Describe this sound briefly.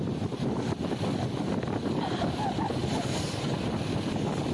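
Wind buffeting the microphone over the steady running noise of a moving vehicle.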